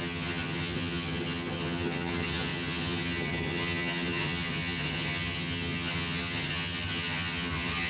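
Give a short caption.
Freight cars of a long Norfolk Southern train rolling past on curved track.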